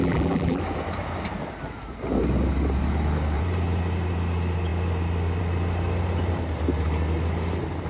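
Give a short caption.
Heavy diesel construction machinery at work.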